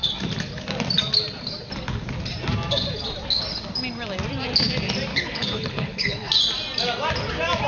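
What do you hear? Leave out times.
Basketball game sounds on a hardwood court: spectators talking over a basketball bouncing.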